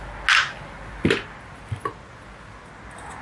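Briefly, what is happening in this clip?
Scattered sharp clicks and knocks of a screwdriver and small metal parts handled on a workbench as the throttle-butterfly screws and brass butterfly plate are worked out of a Dellorto DHLA carburetor.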